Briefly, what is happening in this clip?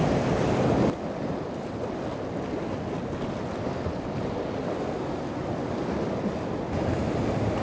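Waves and surf churning with wind buffeting the microphone.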